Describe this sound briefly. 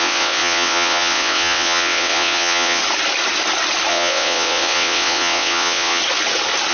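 Shallow river running over rocks: a steady trickling, babbling rush of water, with faint short chirps now and then.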